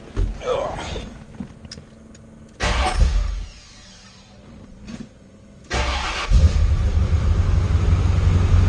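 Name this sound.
car engine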